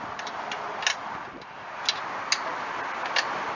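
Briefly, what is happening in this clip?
About seven sharp metallic clicks and taps at irregular intervals, a wrench working a rusted bolt on a garden tractor's snowplow mounting bracket, over a steady background hiss.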